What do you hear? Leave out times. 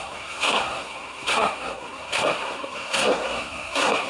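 Bamboo polo fish traps being plunged again and again into shallow pond water.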